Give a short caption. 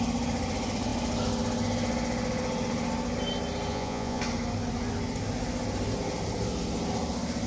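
Pressure washer running: its motor-driven pump hums steadily.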